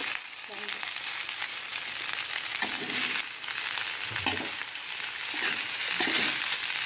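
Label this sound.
stir-frying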